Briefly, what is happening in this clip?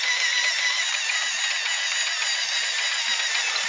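Small electric motor in a plastic building-block toy truck running steadily, turning its plastic gears and belt drive with an even whine.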